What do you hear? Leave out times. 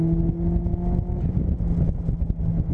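Turbocharged Mazda MX-5's engine heard from inside the cabin under hard acceleration. Its pitch climbs through the revs and drops back at quick gear changes.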